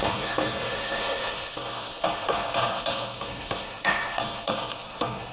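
Wooden spatula stirring okra masala in a metal kadhai, scraping and knocking against the pan in a series of short strokes over a low sizzle of frying oil. The masala is cooked down to the stage where the oil has separated.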